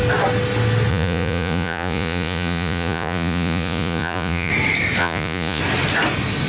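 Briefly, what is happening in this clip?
Baldwin S160 2-8-0 steam locomotive working off.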